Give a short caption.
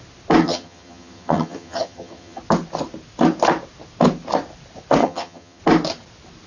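Fingertips pushing in the bubbles of a square silicone pop-it fidget toy, one after another.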